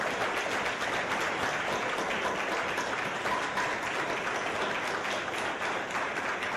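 Audience applause: a roomful of people clapping steadily, without a break.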